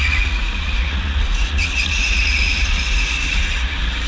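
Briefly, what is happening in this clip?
Onboard sound of a go-kart lapping an indoor track: a steady low rumble of the kart and wind on the microphone. The tyres squeal in short stretches several times through the corners.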